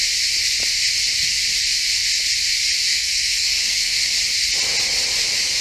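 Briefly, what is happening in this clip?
Cicadas buzzing in a steady, high-pitched chorus that never breaks.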